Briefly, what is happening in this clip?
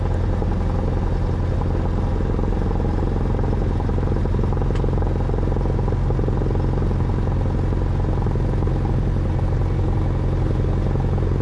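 Cessna 172's piston engine and propeller running steadily at low taxi power, heard inside the cockpit as a constant low drone. The engine note shifts slightly late on.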